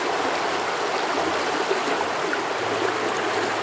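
River water rushing steadily past in a fast current.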